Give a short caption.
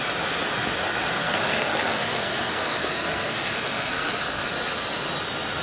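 High-pitched whine of a JJRC H8C quadcopter's small electric motors and propellers, working hard to lift a 70 g action camera.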